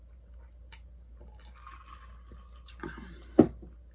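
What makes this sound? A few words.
drinking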